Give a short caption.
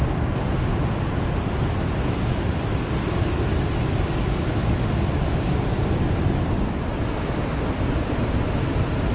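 Steady wind rushing over the microphone of an electric mountain bike being ridden along, a dense low rumble with no breaks.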